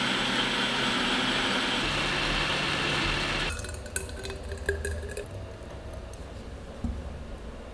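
A blender motor runs steadily for about four seconds and then stops. After that a thick drink is poured from the blender jar into a glass bottle, with a few small glass clicks.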